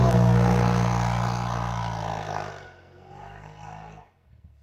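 Rally side-by-side (UTV) passing close by at speed, its engine at high revs. The engine pitch drops as it goes past and the sound fades away over about three seconds.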